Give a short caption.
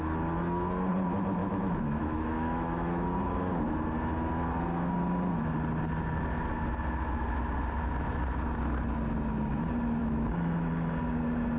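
Onboard sound of a middleweight superbike racing motorcycle under hard acceleration.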